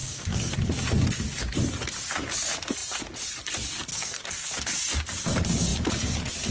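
Plastic-wrapped packs of soft tissues being set down and slid into a stack on a shelf: a run of crinkles, rustles and soft taps.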